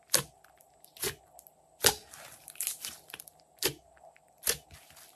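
Glossy slime being pressed and stretched by hand, giving about six sharp, wet popping clicks less than a second apart as air pockets in it burst.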